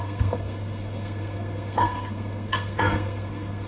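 Wooden rolling pin knocking against a metal rolling board as momo dough is rolled out. There is a sharp knock at the start, another about two seconds in, and two close together near three seconds, over a steady low hum.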